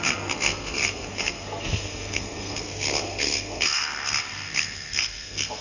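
Dr.Pen Ultima A8S microneedling pen buzzing faintly at its lowest speed, in short repeated bursts about two to three times a second.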